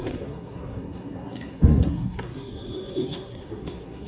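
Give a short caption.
Close-up sounds of eating by hand: wet squishing of food between the fingers, chewing and small mouth clicks, and light clinks and scrapes of a steel plate.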